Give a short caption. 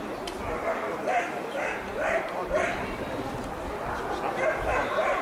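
A German Shepherd whining and yipping in short, repeated bursts while heeling beside its handler, with voices in the background.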